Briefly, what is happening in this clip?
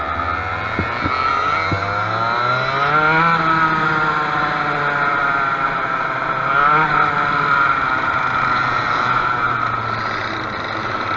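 Dirt kart engine heard from on board, revving up hard from low speed, its pitch climbing and falling as it accelerates and eases off through the corners of a dirt oval.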